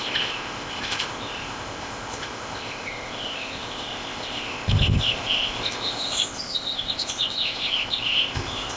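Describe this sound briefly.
Songbirds singing.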